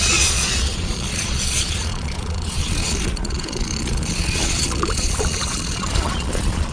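Wind rumbling on the microphone, with light splashing from a hooked trout thrashing at the water's surface.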